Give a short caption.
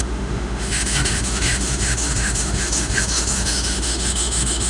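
Steady back-and-forth scraping of a 154CM steel knife blade being ground on a whetstone, with a few short pauses.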